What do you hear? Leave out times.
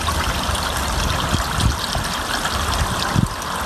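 Steady trickle of running water in a garden pond, with irregular low rumbling underneath.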